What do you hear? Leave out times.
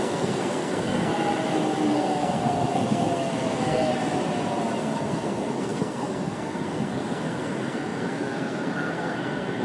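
JR Central 313 series electric train running slowly along the platform as it brakes. Its traction motors whine in several tones that fall steadily in pitch, over the rumble of wheels on rail.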